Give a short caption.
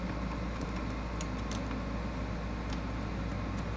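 Scattered small clicks and taps as hands fit a carbon fiber grille insert and start its screws into a car's plastic front grille, over a steady background hum.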